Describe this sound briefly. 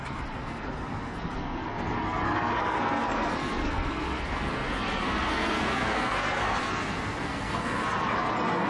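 Cars passing one after another on a wet road: a steady traffic hum.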